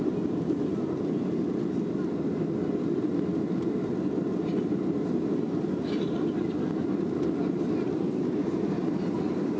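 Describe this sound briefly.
Steady low cabin noise of a Boeing 737-800 in the climb after takeoff: its CFM56 engines and the airflow over the fuselage, heard from inside the passenger cabin.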